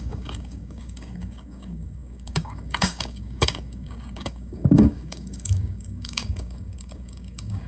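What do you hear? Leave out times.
Scissors snipping through the stiff clear plastic blister pack of a microSD card: a series of sharp clicks and crackles as the plastic is cut and handled.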